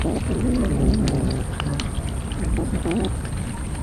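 A crowd of cats eating raw chicken, with many small wet chewing and tearing clicks. Drawn-out, wavering cries come through in the first second and a half and again around three seconds in.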